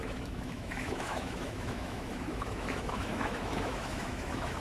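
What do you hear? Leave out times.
Small sea waves washing and splashing against shoreline rocks, a steady wash with a few louder splashes.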